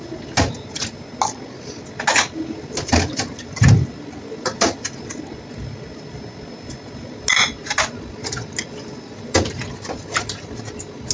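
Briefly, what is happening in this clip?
Dishes being washed by hand in a stainless steel sink: plates, cups and a small pot knock and clink against a metal basin, with water splashing as they are scrubbed with a sponge. The knocks come at irregular intervals.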